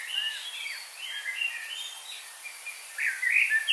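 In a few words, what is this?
birds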